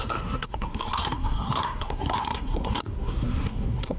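Close-miked ASMR eating: repeated crunchy bites into a chocolate-coated ice cream bar, the hard chocolate shell cracking, with chewing between bites.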